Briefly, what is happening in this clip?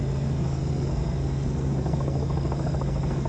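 Helicopter in flight: a loud, steady drone with a strong deep hum and a faint high whine above it.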